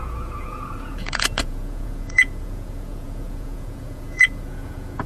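Inside a car stopped in traffic: a faint steady hum, with a couple of soft clicks about a second in, then two sharp, short, high clicks two seconds apart.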